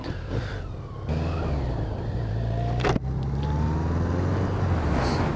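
BMW K-series motorcycle engine pulling away, getting louder about a second in and climbing in pitch as the bike accelerates, with one sharp click about three seconds in.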